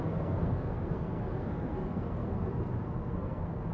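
Steady road and wind noise inside the cabin of a Nissan X-Trail at highway speed, easing slightly as the car slows from about 120 km/h.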